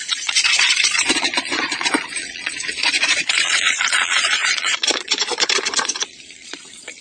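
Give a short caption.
Hand work on wood: scattered sharp knocks and taps.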